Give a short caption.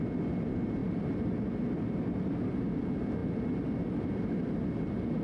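An airliner's jet engines spool up to takeoff power, heard from inside the cabin.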